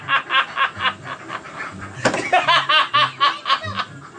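A man laughing hysterically in rapid, high-pitched ha-ha pulses, about five a second. A first run trails off within the first second, then a second, louder burst of laughter breaks out about two seconds in and fades near the end.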